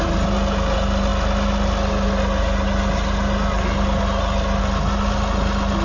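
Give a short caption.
Farm tractor's diesel engine running at a steady speed while it pulls a potato planter, its note holding even throughout.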